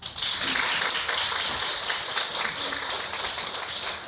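Audience applauding: a few scattered claps build within about a second into steady applause, which thins out near the end.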